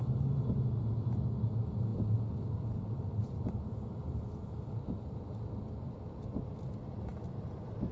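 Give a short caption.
Car cabin road noise.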